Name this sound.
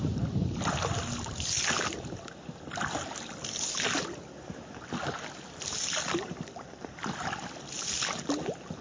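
oars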